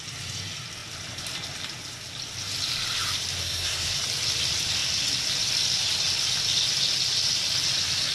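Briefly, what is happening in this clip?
King fish (surmai) steaks shallow-frying in hot oil in a cast-iron skillet: a steady, dense sizzle.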